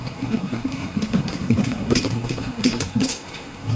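Precision screwdriver turning a small screw into the metal frame of a circuit board holder: faint, irregular small clicks and ticks, with a slightly louder click near the end.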